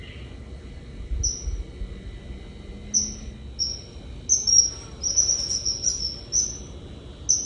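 Common kingfisher calling: short, high, thin whistled notes, each dipping slightly in pitch, repeated every second or two and bunching into a quick run of calls about four and a half seconds in.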